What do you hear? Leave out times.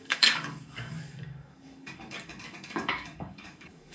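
Clanks, knocks and rattles as a mobile radio in a welded steel tube cage is set down, shifted and picked up on a steel workbench.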